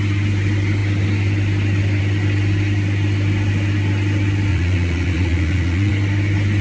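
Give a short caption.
Steady low electrical hum of aquarium pumps, with a soft hiss of water and air bubbles rising through the tank.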